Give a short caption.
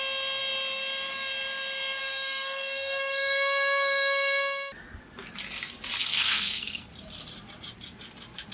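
Small cordless handheld vacuum cleaner switched on: its motor spins up with a rising whine.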